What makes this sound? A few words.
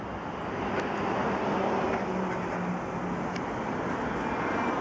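traffic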